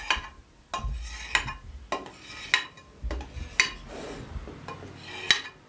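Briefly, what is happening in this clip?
Kitchen knife cutting set jelly into pieces in a baking dish.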